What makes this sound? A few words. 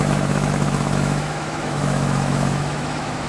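tractor engine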